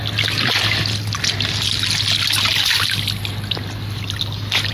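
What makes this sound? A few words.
water splashing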